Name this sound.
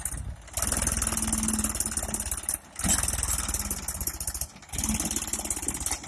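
tractor engine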